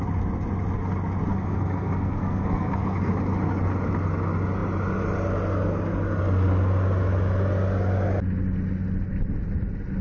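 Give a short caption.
Kubota DC70 rice combine harvester running steadily.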